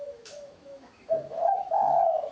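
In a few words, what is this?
spotted dove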